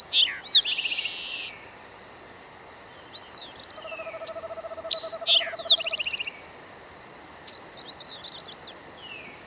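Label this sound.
frog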